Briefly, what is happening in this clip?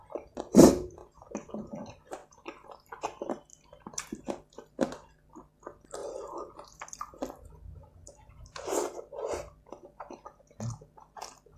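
Close-miked chewing and wet, sticky mouth sounds of a person eating curry-soaked rice and chicken by hand, mixed with the squelch of fingers working rice and butter chicken gravy together on a steel plate. The clicks are irregular.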